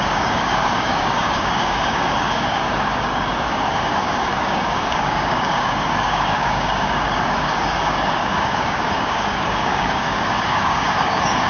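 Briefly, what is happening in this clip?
Virgin Voyager diesel multiple unit standing at the platform with its underfloor diesel engines running steadily.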